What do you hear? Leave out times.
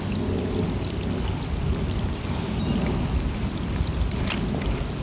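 Low, shifting rumble from a belt-clipped phone's microphone rubbing and moving as the wearer moves.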